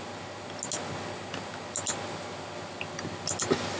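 Computer mouse clicks, mostly in quick pairs like double-clicks, about three times, a little louder and closer together near the end.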